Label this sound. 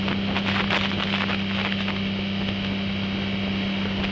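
motorcycle engine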